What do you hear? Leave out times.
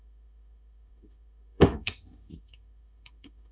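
Plastic pry tool clicking and snapping against a smartphone's battery and frame as the glued-in battery is pried loose.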